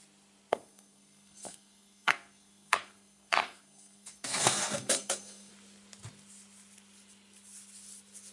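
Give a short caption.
Steel workpieces (a length of rebar, a bolt, nuts and a flat steel bar) set down one at a time on an OSB board.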